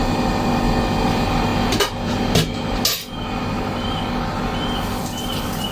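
A few sharp clicks and clinks of a metal serving utensil against a ceramic plate of boiled water spinach, over a steady background hum.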